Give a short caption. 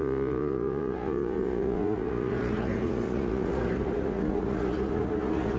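Motorcycle engine accelerating hard through the gears: its pitch climbs.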